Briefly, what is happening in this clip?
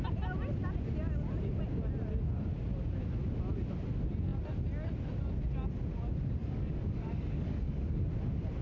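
Wind rumbling steadily on the microphone, with faint voices talking at times.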